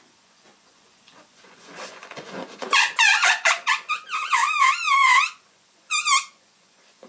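Inflated latex balloons squeaking as fingers rub and press them together. After some faint rubbing, a run of wavering, pitch-bending squeaks lasts nearly three seconds, then one short squeak follows.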